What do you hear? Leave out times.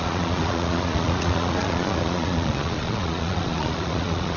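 Storm noise: a steady rush of heavy rain and wind, with gusts buffeting the microphone.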